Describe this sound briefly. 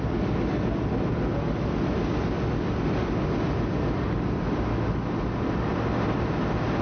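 Steady, loud low rumble of a Star Ferry's engine running as the ferry crosses, with a faint steady hum above it.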